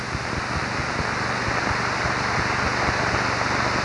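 A large audience applauding, the clapping growing a little louder over the first couple of seconds and then holding steady.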